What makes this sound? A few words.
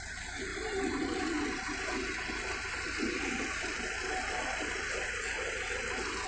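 flowing water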